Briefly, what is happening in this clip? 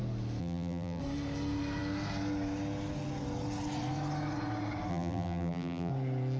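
Drift cars' engines revving hard, the pitch climbing and dropping again and again as the throttle is worked, with tyre squeal as they slide sideways through the corners.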